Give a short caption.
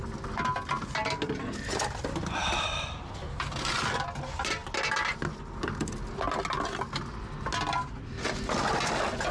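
Aluminium drink cans and plastic bottles clattering as they are fed one after another into a TOMRA reverse vending machine, with many irregular knocks and clinks of containers striking the intake and dropping inside, over a faint steady hum.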